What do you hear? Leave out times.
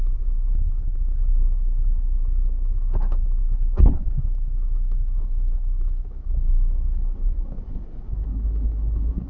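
Truck engine and road rumble heard from inside the cab while driving.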